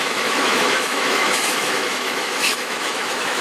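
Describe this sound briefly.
Freight train of flatcars and container cars rolling past: steady clatter and rush of steel wheels on the rails.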